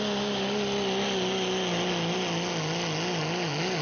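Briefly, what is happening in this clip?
Limited Pro Stock diesel pickup at full throttle pulling a weight-transfer sled, the engine held at a steady high pitch.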